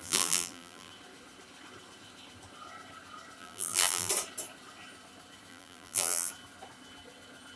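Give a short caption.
Net sealing and cutting machine working through its cycle.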